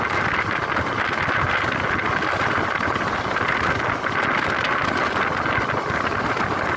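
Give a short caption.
Running noise of a moving passenger train, heard from the coach: a steady rumble with many short rattles and clicks from the wheels on the track.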